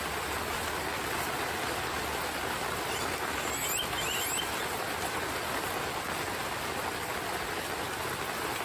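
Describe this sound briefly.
Heavy rain falling steadily, with a few faint, short high chirps over it.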